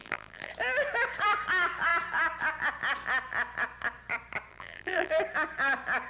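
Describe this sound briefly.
A witch's high-pitched cackling laughter, fast and unbroken, in several long peals separated by short pauses.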